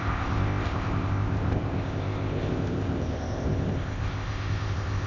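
Motorcycle engine running steadily while riding along a road, with a constant low hum and road noise.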